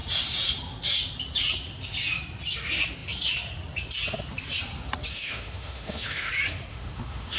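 Baby macaque screaming: a string of short, high-pitched cries, about two a second.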